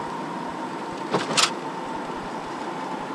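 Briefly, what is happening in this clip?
Steady road and engine noise inside a moving car's cabin.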